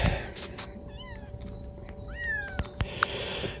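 Two short, high animal calls, each bending down in pitch, the second louder, over a faint steady hum.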